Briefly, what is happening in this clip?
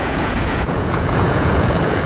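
A reinforced-concrete high-rise collapsing in an implosion: a continuous heavy rumble of breaking concrete and debris.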